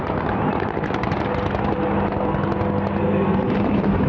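Fireworks crackling and popping in quick, dense succession, thickest at first and thinning towards the end, over a steady low drone.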